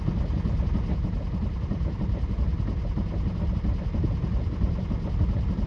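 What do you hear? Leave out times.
Volvo Penta MD1 single-cylinder inboard diesel running steadily under way, a fast even throbbing.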